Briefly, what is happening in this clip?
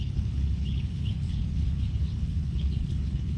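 Outdoor field ambience: a steady low rumble of wind on the microphone.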